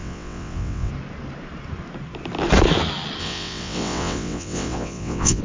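A cast with a baitcasting rod and reel: a sudden swish about halfway through, followed by a second or so of fading line-and-spool hiss, then one sharp click near the end, the loudest sound.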